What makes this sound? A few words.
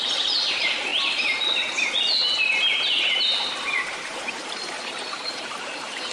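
birds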